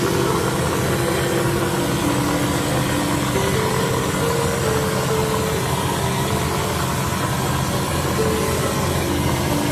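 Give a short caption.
Spray-plastering machine running steadily while cork-lime insulating plaster is sprayed through the hose and spray gun. There is a constant hiss of compressed air over a steady motor drone.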